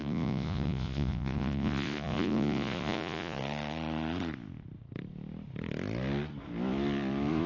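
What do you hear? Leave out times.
Four-stroke motocross bike engines revving hard and backing off again and again as they ride a dirt track.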